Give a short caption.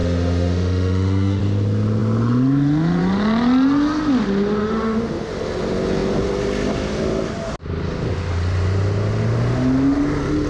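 Nissan GT-R's twin-turbo V6, breathing through an Fi aftermarket exhaust, accelerating hard in repeated bursts. Its note climbs in pitch through each gear and drops back at the shifts, several times over.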